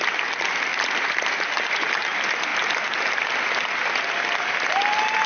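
Concert hall audience clapping steadily after the performance, a dense even patter of many hands. Near the end a single held call from someone in the crowd rises above the clapping for under a second.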